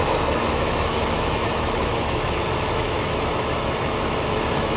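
A vehicle engine running with a steady low hum, and a faint high whine in the first half.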